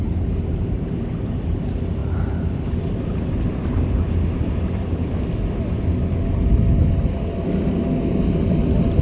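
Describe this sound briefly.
Steady drone of a distant motorboat engine over wind on the microphone and water lapping on harbour rocks.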